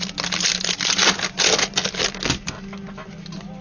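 Rustling and crinkling of trading cards and pack wrappers being handled during a box break, a quick run of scrapes over the first two and a half seconds that then dies down. A faint steady hum runs underneath.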